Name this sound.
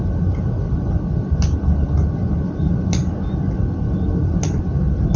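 camping stove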